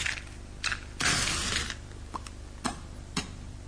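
A match struck about a second in, flaring with a short fading hiss, amid a few small handling clicks: someone lighting up to smoke.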